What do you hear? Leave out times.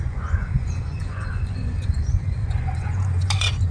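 Eating by hand off banana leaves: fingers tearing idli and scraping curry across the leaf.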